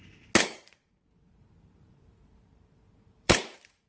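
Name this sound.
airsoft pistol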